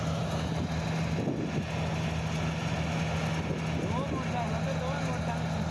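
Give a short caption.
New Holland combine harvester running while it cuts standing wheat.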